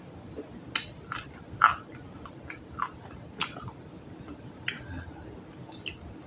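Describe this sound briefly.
Chewing crispy roasted quail with its small bones.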